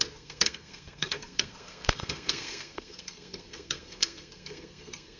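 Irregular sharp metallic clicks and taps of a screwdriver and screws against the steel expansion-slot bracket of a PC case, as a graphics card's bracket is being screwed down.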